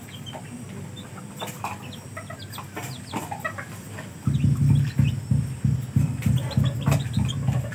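Sebright bantam chicks peeping in short high chirps as they feed. About halfway through, a louder low, rhythmic pulsing sound comes in at several beats a second and carries on, drowning the chirps.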